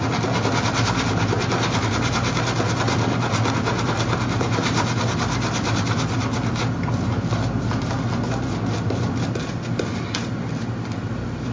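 Badger shaving brush scrubbed in quick strokes over a lathered face: a soft, continuous wet scrubbing and crackling of the lather. The speaker says there is a little too much water in the brush, so the lather is wet.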